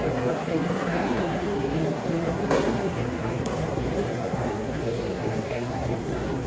Colombian Airport Food Court Quad
Colombian Food Court in Airport Quad, Recorded with Zoom H3-VR
Ambience, Court, Crowds, Dishes, Food, Indoors, Restaurants, Walla